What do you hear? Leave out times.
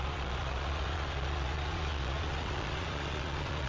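Loaded Hoa Mai truck's diesel engine running steadily under load as it crawls through deep mud.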